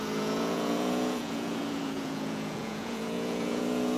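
Aprilia Tuono V4 1100's V4 engine pulling on the road with wind rush. The revs climb, ease back about one and a half seconds in, then climb again near the end.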